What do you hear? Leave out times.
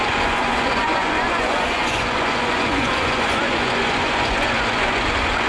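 Steady drone of fire apparatus engines running at the scene.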